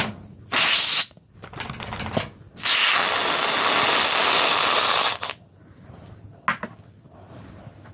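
Aerosol can of whipped cream spraying: a short burst about half a second in, then a long hiss lasting about two and a half seconds as cream is piled onto a bun. A single sharp click comes near the end.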